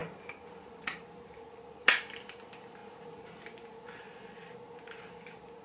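Sharp clicks from a hair straightener being handled while curling hair: three in the first two seconds, the third loudest, then a few fainter ticks, over a faint steady hum.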